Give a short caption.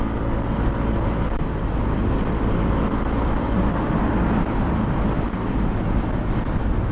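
Kymco KRV 180 scooter's single-cylinder engine running under way.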